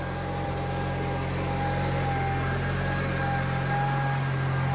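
Case/Ingersoll garden tractor engine running steadily as the tractor drives in, growing a little louder as it comes closer.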